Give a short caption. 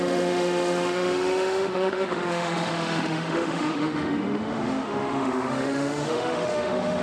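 Several figure-8 race cars' engines revving hard at once, their pitch rising and falling over and over as the cars accelerate and lift around the dirt track.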